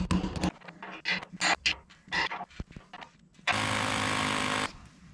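Hammer knocking on steel at the base of a car-lift column, a quick run of sharp strikes and clicks, then a corded hammer drill with a masonry bit running into concrete for about a second, a little under three and a half seconds in.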